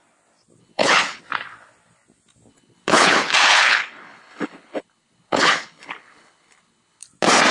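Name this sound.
fireworks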